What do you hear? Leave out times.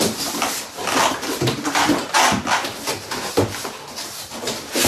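Cardboard boiler box being unpacked by hand: packing straps pulled, flaps opened and the box shifted, with irregular rustling, scraping and knocking of cardboard.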